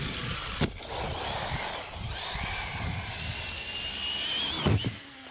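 ARRMA Talion XL RC car with a brushless Hobbystar 2000 kV motor, driven hard over gravel and dirt: a rush of tyre and gravel noise under a high motor whine that rises with throttle. A sharp knock comes about half a second in, more knocks near the end, then the sound cuts off suddenly.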